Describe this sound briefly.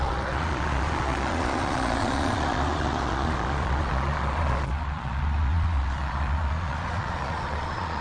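Highway traffic: a steady rush of tyres and engines.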